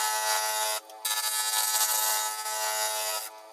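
Carbide cutter (Easy Wood Tools, round negative rake) cutting a spinning mallee burl and resin blank on a Laguna lathe to round it off: a steady scraping hiss that breaks off briefly three times as the tool leaves the wood, over the lathe's steady whine.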